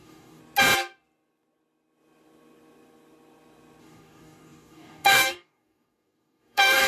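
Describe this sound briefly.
Coaler Systems four-trumpet 12-volt train air horn, fed from a compressor tank and fired by a wall switch, sounding three short, loud blasts.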